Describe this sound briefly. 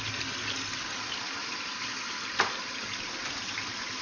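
Water running into a kitchen sink, with scattered clanks and knocks.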